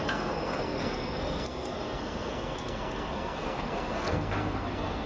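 Machine-room-less traction lift (AS Aufzüge) travelling between floors, heard from inside its glass car: a steady rumble and hiss of the ride with a low hum, swelling slightly about four seconds in.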